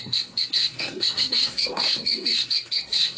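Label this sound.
animal chirping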